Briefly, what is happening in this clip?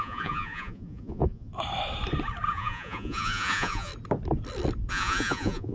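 Fishing reel working in about nine short bursts of whirring while a hooked fish is played on a hard-bent rod, with a few sharp knocks in between.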